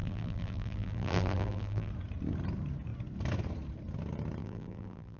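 Several motorcycle engines running as the bikes ride off across the square, with two louder swells, about a second in and just under three and a half seconds in. The sound fades out at the end.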